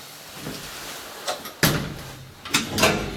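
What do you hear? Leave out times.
Old Schlieren elevator's doors being shut.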